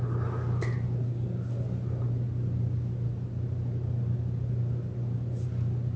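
Room tone: a steady low hum, with a faint click about half a second in.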